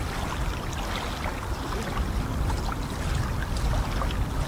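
Small waves lapping and splashing at a lake shore, with scattered small splashes over a steady low rumble of wind.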